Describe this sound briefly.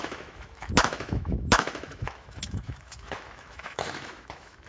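Pistol shots fired on a practical-shooting stage, about a dozen in quick pairs and singles with short gaps between strings.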